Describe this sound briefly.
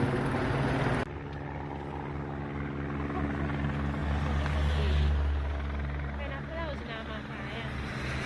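Helicopter flying overhead, its rotor and engine a steady, continuous drone.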